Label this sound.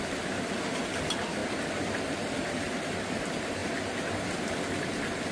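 rain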